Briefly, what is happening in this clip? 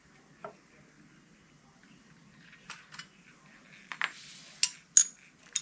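Ratchet clicking as the new rear brake lever's threaded pivot pin is run in.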